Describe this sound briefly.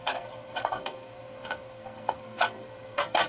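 Scattered clicks and knocks of a red cap driver being worked loose and lifted off an embroidery machine.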